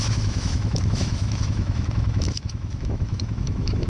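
Quad (ATV) engine running steadily as it is ridden off-road, a low drone with rattling and clatter from the ride over it; it dips briefly a little past halfway through.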